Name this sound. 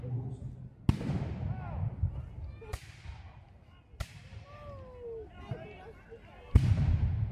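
musket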